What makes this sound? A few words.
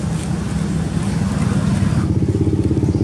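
engine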